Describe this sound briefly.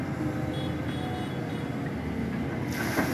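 Doosan DX225LCA tracked excavator's diesel engine running steadily under load as it digs, mixed with passing motorbike engines.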